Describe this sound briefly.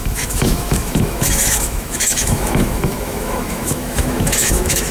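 Felt-tip marker writing digits one after another on a board, a run of short irregular squeaky scratches from the pen strokes, over a low steady rumble.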